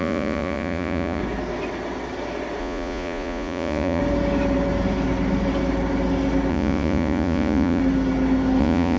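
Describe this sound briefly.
OMG MB225 double-shaft mixer running: a steady machine hum and whine from its drive.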